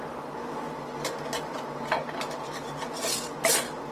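Metal screw band of a Ball canning jar clinking and scraping against the glass jar as it is set on the rim and turned: a few light clicks, then a longer scrape near the end.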